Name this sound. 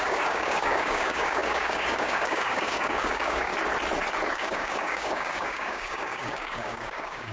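applause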